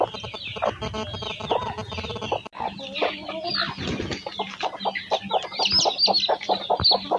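Chickens clucking, with short, high calls. The sound breaks off abruptly about two and a half seconds in. A quick run of high, arching calls fills the second half.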